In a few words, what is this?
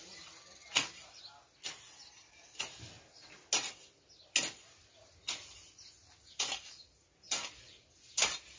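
hoe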